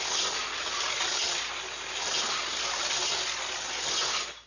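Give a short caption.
Aurora HO slot car running laps on a small oval track, its motor and wheels whirring in the slot.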